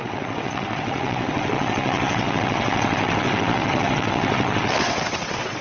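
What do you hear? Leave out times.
Homemade engine-driven circular saw bench running, its large toothed blade ripping coconut-wood planks lengthwise. The cutting noise swells and eases as the boards are fed.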